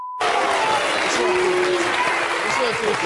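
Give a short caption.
Broadcast censor bleep.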